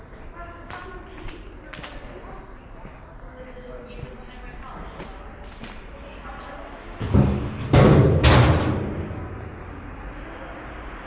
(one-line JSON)
{"title": "R. Marquês de Ávila e Bolama, Covilhã, Portugal - Binaural", "date": "2018-03-21 17:45:00", "description": "Workshop Criação de paisagens sonoras para documentário.", "latitude": "40.28", "longitude": "-7.51", "altitude": "625", "timezone": "Europe/Lisbon"}